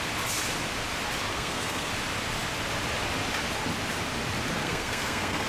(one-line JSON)
{"title": "Rende 2nd Rd., Bade Dist. - Thunderstorms", "date": "2017-07-11 15:10:00", "description": "Thunderstorms\nZoom H6", "latitude": "24.94", "longitude": "121.29", "altitude": "141", "timezone": "Asia/Taipei"}